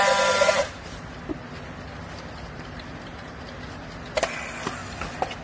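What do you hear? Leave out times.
Handheld battery strapping tool working on a plastic strap.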